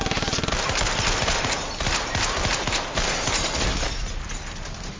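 Rapid automatic gunfire in a film gunfight: many shots in quick succession that start abruptly just after the beginning and thin out near the end.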